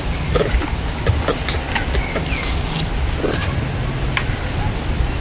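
Outdoor forest ambience: scattered short, high chirps and clicks with a few brief falling notes over a low steady rumble, plus a few soft low calls.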